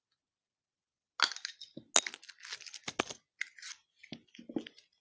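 Plastic toy pieces and packaging handled by hand: a dense run of crackles and sharp clicks starting about one and a half seconds in.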